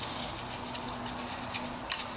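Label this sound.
power tool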